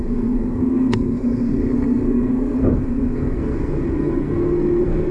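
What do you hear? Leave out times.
Wind buffeting the microphone and tyre noise from a fat-tyre bicycle rolling on asphalt, under a steady hum.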